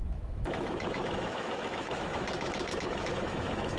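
A fast, steady mechanical rattle that starts abruptly under a second in, after a short stretch of wind and water noise.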